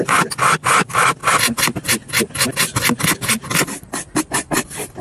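Steel kitchen knife blade drawn quickly back and forth through a pull-through sharpener's slot, about five strokes a second. A little before four seconds in, the strokes turn quieter and lighter as the blade is run along a compound-loaded strop.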